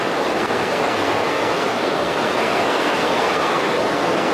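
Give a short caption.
Ocean surf breaking on a sandy beach.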